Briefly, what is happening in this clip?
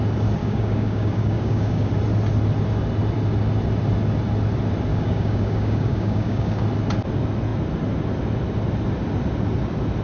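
Steady running noise of a moving vehicle.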